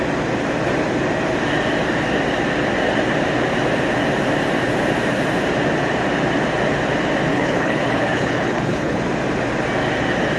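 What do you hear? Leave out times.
JR Shikoku KiHa 40 diesel railcar moving slowly along the platform, its running gear and engine giving a steady noise.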